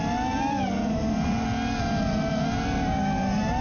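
The four Xing Camo 2208 2450KV brushless motors of an FPV freestyle quadcopter whining under throttle. The pitch dips slightly about a second in, holds level, then climbs over the last second as the throttle is raised.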